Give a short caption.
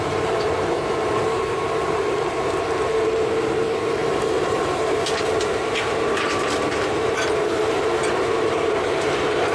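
Hitachi crawler excavator's diesel engine running steadily with a constant hum, alongside a dump truck.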